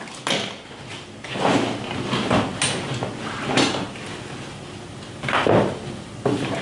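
A series of irregular knocks and thuds, each short and sharp, coming at uneven gaps, with a cluster of them near the end.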